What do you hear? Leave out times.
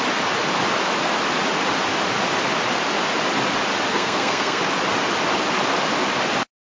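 Shallow rocky stream rushing over stones through a white-water riffle: a steady, even rush of water.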